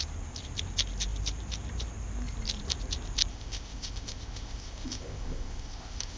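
European hedgehog eating from a dish, chewing with an irregular run of sharp little clicks and smacks, several a second.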